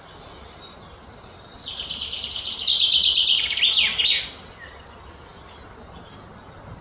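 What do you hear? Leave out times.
Outdoor birdsong.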